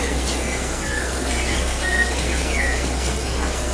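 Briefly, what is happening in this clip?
Rainforest insect chorus of crickets.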